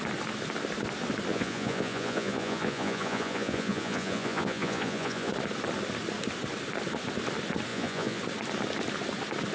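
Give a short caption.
Heavy monsoon rain falling steadily: a dense hiss with many separate drops ticking close by.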